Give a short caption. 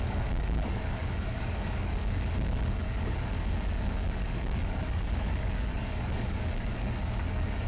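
Tram running along the track, a loud steady rumble.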